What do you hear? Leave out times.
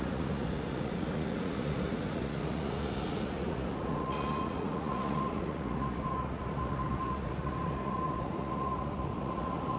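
Henschel FM10 10-litre high-intensity mixer running at high speed: a steady, dense mechanical rush.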